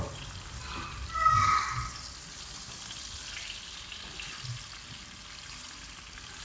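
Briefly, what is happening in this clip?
Sliced onions sizzling steadily in hot oil in a pot, with a wooden spoon stirring them and now and then knocking sharply against the pot.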